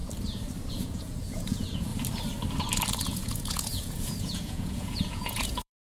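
Small birds chirping repeatedly in short downward-sliding notes over a steady low rumble, with a brief cluster of clicks and rustles about three seconds in; the sound cuts off abruptly near the end.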